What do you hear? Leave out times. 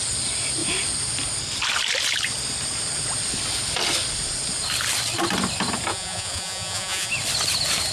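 Water splashing and sloshing in a few short bursts.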